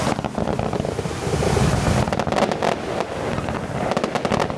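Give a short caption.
Fireworks display.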